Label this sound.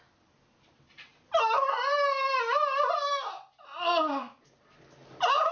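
howl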